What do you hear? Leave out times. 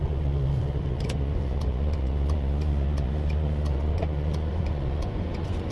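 Car interior noise while driving: a steady low rumble of engine and tyres on the road, with a few small clicks.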